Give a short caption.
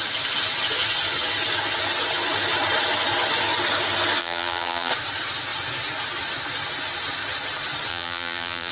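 Chopped mushrooms and onion sizzling in a frying pan.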